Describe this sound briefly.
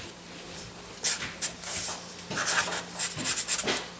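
Felt-tip marker drawing on paper.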